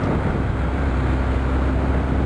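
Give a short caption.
A vehicle engine running on the move, its note gliding up and down with the throttle, under wind rushing over the microphone.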